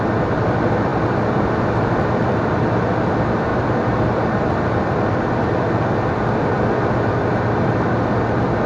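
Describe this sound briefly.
Robin CDI light aircraft's diesel engine and propeller running steadily in flight, a loud, even drone with a low hum, heard inside the cabin.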